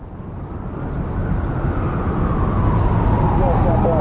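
A low rumbling noise fades in from silence and grows steadily louder, with a voice starting near the end.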